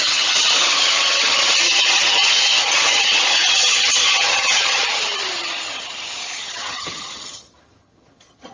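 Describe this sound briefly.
Angle grinder grinding on a steel pipe, running with a steady tone.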